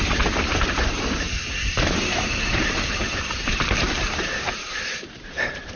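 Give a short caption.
Enduro mountain bike riding fast down a dirt forest trail: tyre noise over dirt and roots with the bike rattling and clicking over the bumps, under a steady rushing hiss and low rumble of wind on the camera microphone.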